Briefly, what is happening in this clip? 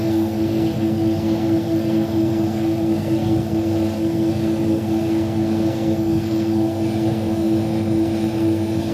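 Beko WTK104121W washing machine spinning its empty drum at a steady fast speed in an intermediate spin of the drum-clean program. The motor gives a steady, unchanging whine over the drum's running noise.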